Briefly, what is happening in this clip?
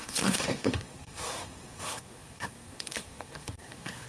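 Close-up paper-craft sounds: paper, tape and sticker sheets being handled, torn and scraped, in a string of separate sharp crackling strokes.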